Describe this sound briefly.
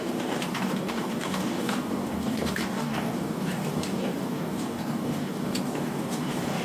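A Doberman licking and chewing a whole raw chicken: wet licking and mouthing sounds with scattered sharp clicks, over a steady low hum.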